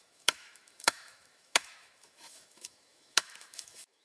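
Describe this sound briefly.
Hatchet chopping a thin wooden pole held on a stump.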